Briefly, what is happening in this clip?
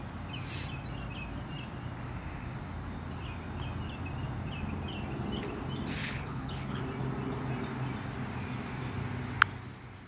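Honeybees buzzing around an opened tree-cavity hive, a steady low hum.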